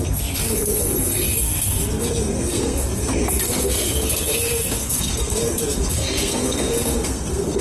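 Pigeons cooing over and over, several low rolling coos overlapping without a break.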